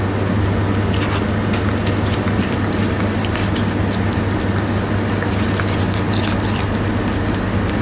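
A Norwegian Forest Cat chewing a blade of fresh cat grass: a quick run of crisp crunching clicks from about half a second in that dies away near the end, over a steady low hum.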